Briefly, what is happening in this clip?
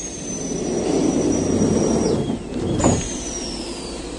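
Shinano Railway train's doors closing at a station stop: a rush of compressed air with high, falling whistles.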